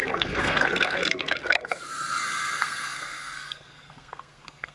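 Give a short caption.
Scuba diver breathing through a regulator underwater: a short steady hiss of inhaled air.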